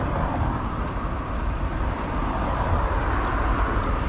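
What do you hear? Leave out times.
Wind buffeting and road noise on the camera microphone while riding a Super Soco TC Max electric motorcycle, with a heavy low rumble.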